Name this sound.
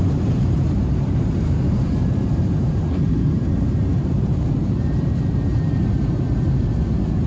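jet airliner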